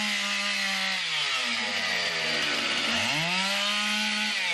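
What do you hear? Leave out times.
Chainsaw revving.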